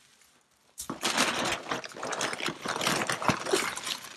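Sawdust bedding poured out and scattered, a dense rustling crackle that starts about a second in.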